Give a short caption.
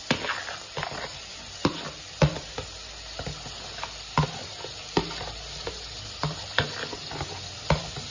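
Onions, tomatoes and green chillies sizzling in oil in a black pan while a metal spatula stirs them, with frequent sharp clicks and scrapes of the spatula against the pan.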